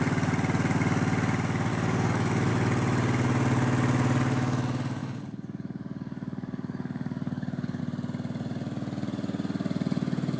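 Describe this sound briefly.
Briggs & Stratton 20 hp OHV V-twin engine of a lawn tractor running loud through a homemade dual exhaust of old lawnmower mufflers.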